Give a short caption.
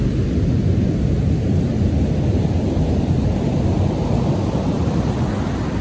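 Rough ocean surf after a storm breaking on a sandy beach: a constant low rumble of heavy waves.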